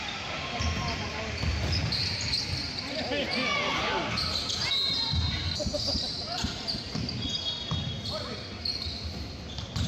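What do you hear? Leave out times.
Sounds of a basketball game in a large gym: the ball dribbling on the court, short high sneaker squeaks, and spectators' voices and shouts.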